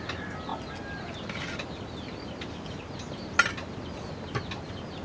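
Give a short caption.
Birds chirping in quick, high-pitched calls throughout.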